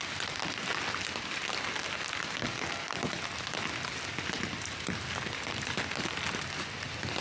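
Rain falling: irregular sharp raindrop taps, several a second, over a steady hiss.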